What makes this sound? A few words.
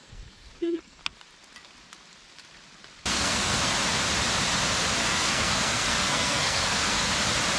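water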